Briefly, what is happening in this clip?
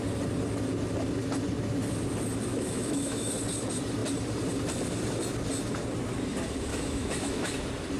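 A moving railcar heard from inside: a steady engine drone with the run of wheels on the rails and faint clicks over rail joints.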